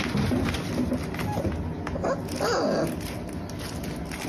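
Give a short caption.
Five-week-old puppies shuffling and scuffing on their bedding.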